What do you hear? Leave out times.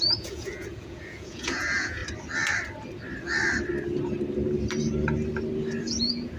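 House crows cawing: scattered short, harsh caws.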